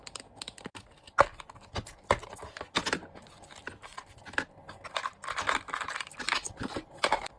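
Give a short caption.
Clear plastic bags and sleeves crinkling and rustling as they are handled, with many sharp clicks and taps of small plastic items like pens being set down, scattered irregularly throughout.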